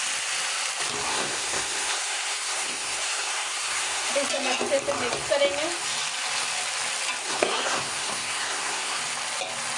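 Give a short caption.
Boiled raw mango pieces sizzling steadily in hot oil in a large metal pot, with a metal spatula stirring and scraping through them.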